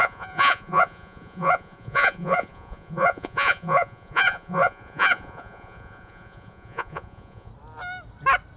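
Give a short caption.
Geese honking.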